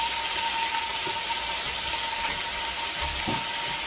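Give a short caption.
Steak sizzling in a hot cast-iron skillet: a steady hiss.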